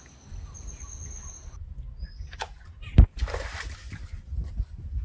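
Birds chirping, then about three seconds in a sharp knock followed by a short splash as a hooked fish breaks the surface of the pond.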